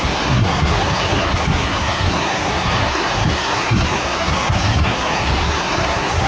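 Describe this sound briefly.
Soft handling noise and rustling with uneven low bumps as the USB adapter and stand fitting are worked onto a heavy metal microphone by hand, over a faint steady hum.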